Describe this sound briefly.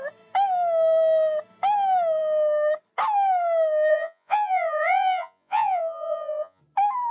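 Small dog howling.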